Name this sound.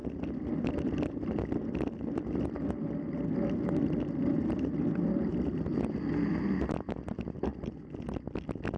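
wind noise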